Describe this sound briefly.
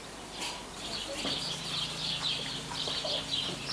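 Small birds chirping over and over in short, high notes.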